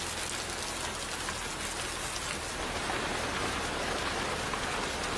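Steady rain falling on a car's body and into puddles on the pavement.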